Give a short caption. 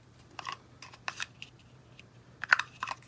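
Small plastic parts of an MGA MiniVerse miniature juice dispenser handled in the fingers: scattered light clicks and taps.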